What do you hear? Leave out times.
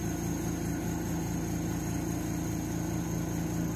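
Electric coil-winding machine running steadily while copper wire is wound onto a fan stator: a constant motor hum with a high whine over it.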